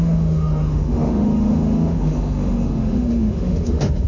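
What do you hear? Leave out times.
Ferrari 250 GT Drogo's V12 engine heard from inside the cabin under way.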